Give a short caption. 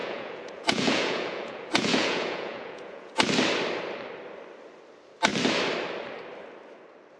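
Zastava M77-PS semi-automatic rifle in .308 (7.62 NATO) firing about sixteen shots, each a sharp report with a long echo trailing off.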